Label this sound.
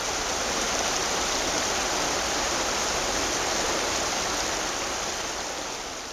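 river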